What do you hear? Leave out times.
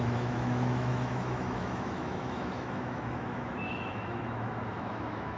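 A motor vehicle's engine passing by on the road.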